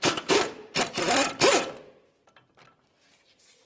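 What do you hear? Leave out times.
Ratchet clicking as brake caliper mounting bolts are loosened, in two bursts.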